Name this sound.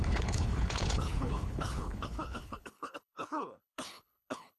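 explosion, cough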